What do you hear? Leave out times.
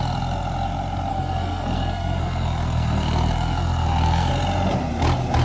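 Farm tractor's diesel engine working under load as it pushes soil with a front dozer blade, its note rising and falling as the throttle and load change, with scattered knocks and clatter mixed in.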